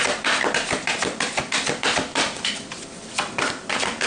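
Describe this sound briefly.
Oracle card deck being shuffled by hand.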